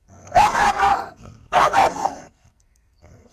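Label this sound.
dog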